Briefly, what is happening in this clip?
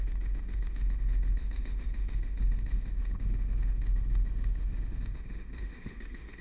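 Backpack paramotor engine running steadily, with a heavy low rumble on the helmet camera's microphone.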